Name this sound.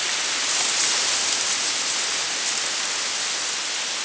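rain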